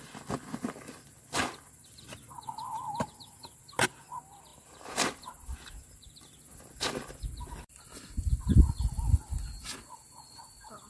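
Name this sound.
hoe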